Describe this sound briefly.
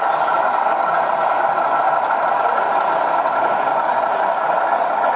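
Sound-fitted Gauge 3 model diesel locomotive's engine sound from its onboard speaker: a steady drone carrying two even tones.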